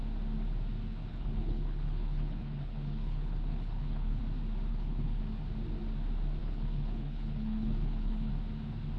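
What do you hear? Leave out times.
2000 Toyota 4Runner idling steadily through a Flowmaster Super 40 series muffler, a low even drone heard from inside the cab.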